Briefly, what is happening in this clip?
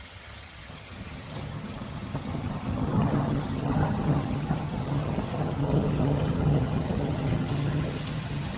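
Thunderstorm: steady rain falling.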